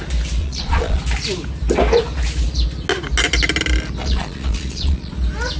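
Birds chirping in the surroundings, short falling calls scattered through, with a rapid trill about three seconds in, over a low irregular rumble.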